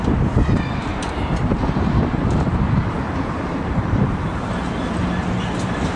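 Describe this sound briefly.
Light-engine convoy of diesel locomotives, a Class 66 leading three Class 70s and another Class 66, running slowly over pointwork with a low engine rumble.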